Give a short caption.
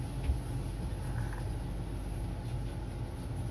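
Tram running, heard from inside the car: a steady low rumble.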